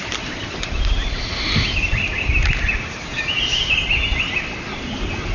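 Short bird chirps, repeated several times, over a quiet outdoor background, with a few faint clicks and a low rumble partway through.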